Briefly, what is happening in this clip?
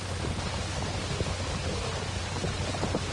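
Wind rumbling and crackling on the microphone over the steady low hum of a boat's motor as the boat moves across open water.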